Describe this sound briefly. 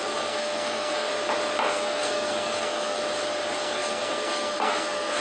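Festool CT 26 dust extractor running at full speed, sucking through a hose with a brush nozzle to clean dust off a sanding disc.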